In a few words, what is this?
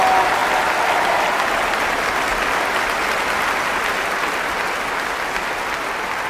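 audience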